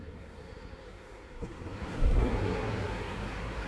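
A pause in the talk with low room noise, then a dull low thump on the microphone a little over halfway, followed by low rumbling handling noise.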